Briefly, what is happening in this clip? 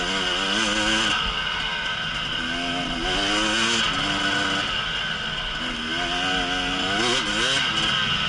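The 2018 KTM 300EXC's single-cylinder two-stroke engine is ridden hard along a trail.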